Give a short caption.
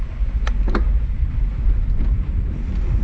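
Wind rumbling on the microphone of a moving bicycle, with scattered knocks and clicks from the bike over bumps.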